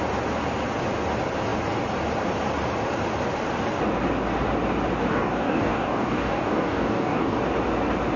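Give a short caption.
Steady in-flight cabin noise inside a KC-135R Stratotanker's boom pod, a dense rush of airflow and jet engines.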